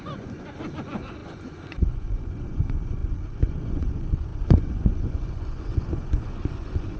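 Wind buffeting the microphone: a low, gusty rumble with irregular thumps, which jumps much louder about one and a half seconds in.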